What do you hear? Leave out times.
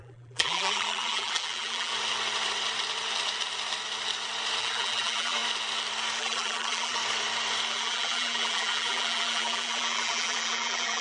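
Single-serve personal blender blending ice and fruit: a few clicks as the cup is seated.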